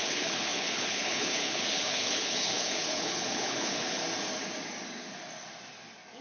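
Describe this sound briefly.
Pet blow dryer running with a steady, loud rush of air.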